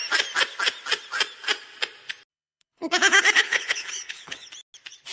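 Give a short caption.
A person's laughter, fast repeated ha-ha pulses in five stretches, each broken off abruptly by a short silence, like the same laugh clip repeated.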